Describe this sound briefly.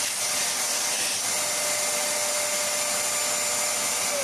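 YILI YLW6263A 12-litre wet/dry vacuum with a carbon-brush motor, running with a steady whine while its hose sucks water from a plastic tub.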